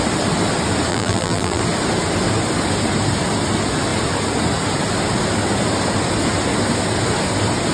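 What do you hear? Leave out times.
The River Lyd's small waterfall pouring into a churning pool in a narrow rock chasm: a loud, steady rush of falling water.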